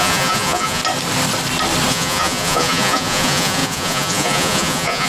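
Rohu fish pieces sizzling in hot olive oil and spice paste in a nonstick frying pan, with a wooden spatula scraping and tapping against the pan as the fish is stirred and turned.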